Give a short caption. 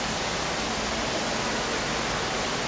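Steady rushing of running water in a swimming pool, an even hiss that does not let up.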